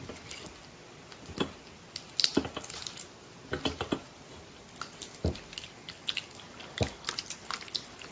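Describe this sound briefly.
Silicone spatula mashing and stirring soft cheese and butter in a glass bowl set over hot water, making wet squishing sounds with irregular scrapes and light knocks against the glass.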